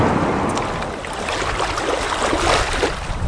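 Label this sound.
water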